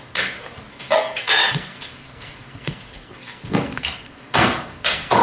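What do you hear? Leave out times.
Butcher's knife working through a beef hindquarter: a run of irregular short slicing and scraping strokes against meat and bone, with knocks of the meat and blade on the table.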